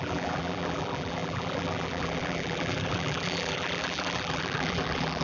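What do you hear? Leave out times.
City street traffic.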